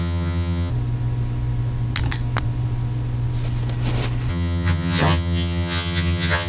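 Handling noise from a video camera being picked up: a few sharp clicks and knocks, the loudest about five seconds in, over a steady low hum in a small room.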